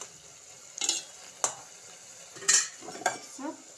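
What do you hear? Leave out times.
A metal spoon stirring greens in a stainless steel pot, scraping and clinking against the pot in irregular strokes over a steady sizzle from the frying food.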